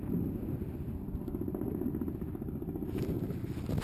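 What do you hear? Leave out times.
Muffled, steady low rumble of a motorboat's engine heard through a covered camera.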